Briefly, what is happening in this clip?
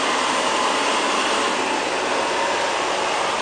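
LL-306 (X500) robot vacuum cleaner running steadily.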